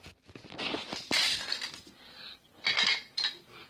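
Rustling and knocking as a toy house piece is handled and set onto a children's train table, with a quick cluster of light clinks about three seconds in.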